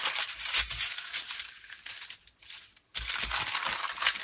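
Fibre paper and brown paper rustling and crinkling as they are handled, folded over and smoothed down by hand. The sound is a run of soft, irregular crackles that stops for a moment just past the middle, then starts again.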